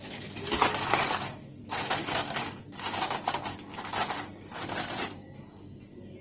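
Aluminium foil crinkling as it is spread over a clay tagine pot and pressed down around the rim, in four bursts of crackling over about five seconds, then it goes quiet.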